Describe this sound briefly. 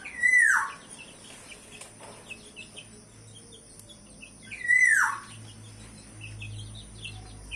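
Black-naped oriole (kepodang) giving loud, clear calls, each a single whistled note sliding downward.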